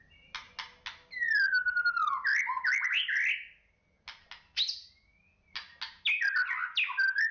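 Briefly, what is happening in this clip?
White-rumped shama (murai batu) singing.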